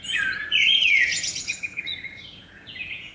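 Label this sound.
songbird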